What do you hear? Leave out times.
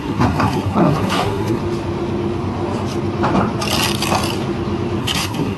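Bricklaying work.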